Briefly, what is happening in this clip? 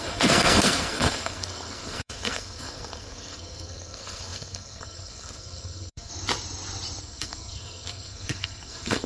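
Steady high chirring of insects.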